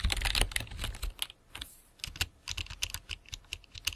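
Keyboard typing: quick, irregular key clicks, thick at first, thinning out briefly partway through, then picking up again.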